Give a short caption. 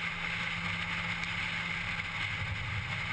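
A car driving at speed, heard from inside the cabin: steady engine and road noise, the engine note slowly rising and falling.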